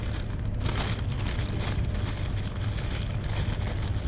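Plastic packaging crinkling and rustling as small parts are handled, over a steady low rumble.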